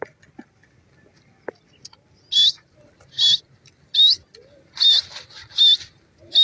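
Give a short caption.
Grey francolin scratching and dust-bathing in dry soil, with faint scattered scratches and ticks.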